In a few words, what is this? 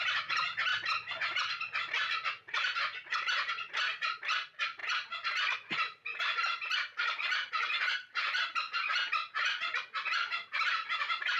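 junglefowl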